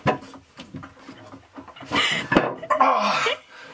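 A man groaning, straining and laughing as he squeezes through a tight hatch, with a sharp knock near the start and a longer strained groan in the second half.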